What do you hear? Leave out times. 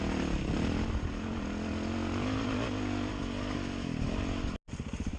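Dirt bike engine revving up and down as the bike is ridden hard through mud and over rocks.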